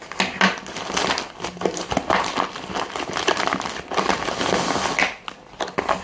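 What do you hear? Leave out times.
Plastic courier mailer and paper packaging being opened and handled: crinkling and tearing in irregular bursts with short pauses between them.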